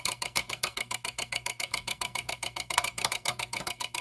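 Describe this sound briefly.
Failed Lutron HomeWorks Illumination dimmer module chattering with a rapid, even run of clicks, which the service technicians presume is its air-gap relay going nuts.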